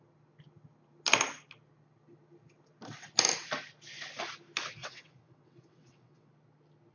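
Paper tissue rustling as it is pulled out and handled: one short rustle, then a cluster of quick rustles a couple of seconds later.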